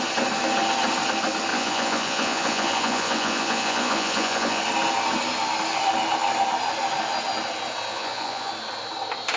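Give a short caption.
Bench drill press running steadily, its spindle turning a magnet-loaded demagnetizer.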